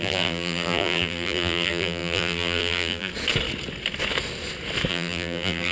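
Footsteps and paws on a loose, stony trail: irregular crunches, clicks and scrapes of gravel and rock underfoot.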